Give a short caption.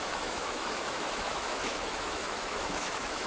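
Floodwater rushing and churning over a road and pouring into a washed-out gap in a gravel road: a loud, steady rush of water.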